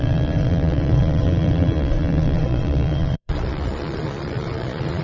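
A steady aircraft engine drone with a constant low hum. About three and a half seconds in it cuts off sharply, and a steady loud rushing of muddy floodwater pouring down a street follows.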